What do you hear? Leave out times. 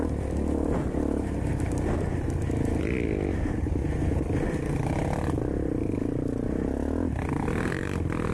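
ATV engine running steadily under way, with frequent rattles and knocks from the machine over rough ground.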